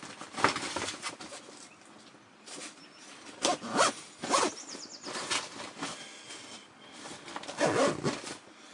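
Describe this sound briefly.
Irregular rustling, clicks and knocks of gear being handled and packed up.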